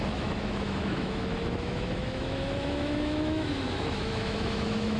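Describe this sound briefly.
Inline-four 600 cc sport bike engine pulling away from low revs and accelerating hard.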